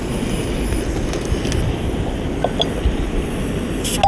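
Steady low rushing background noise, with a few sharp clicks; the loudest, near the end, comes as a black folding knife is handled and opened.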